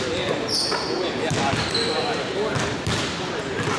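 Basketballs bouncing on a gym court: several irregular thuds, with a short high squeak about a second in.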